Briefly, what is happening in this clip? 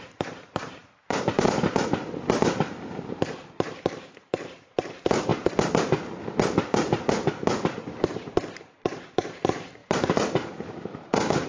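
A Riakeo JLP2304 1.2-inch 49-shot consumer fireworks cake firing.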